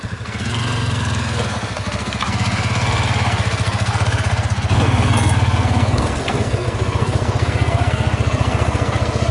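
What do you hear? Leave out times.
Motorcycle engine running steadily, growing gradually louder through the stretch. The engine is the Hero Karizma R's single-cylinder engine.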